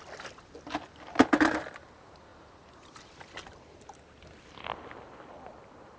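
Shallow seawater splashing and sloshing in a rocky tide pool as gloved hands and rubber boots move through it, in a few short splashes, the loudest about one and a half seconds in.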